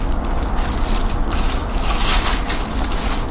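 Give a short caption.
A gloved hand stirs a thin soy-sauce marinade in a large plastic bowl: liquid sloshing and a plastic glove crinkling.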